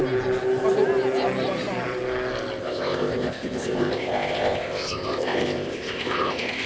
Tréméloir, France - air show
On a sunday at the Air-show, walking through the crowd. Bretiling planes and other old flying machines sounds coming in and out.